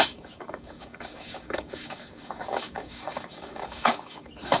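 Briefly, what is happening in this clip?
Plastic bottom cover of an HP Omen 17 laptop being pressed and worked back onto the chassis: many sharp, irregular clicks and snaps of its clips, with plastic rubbing and scraping in between.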